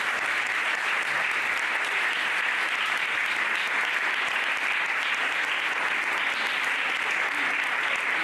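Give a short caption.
Audience applauding steadily after a violin recital piece.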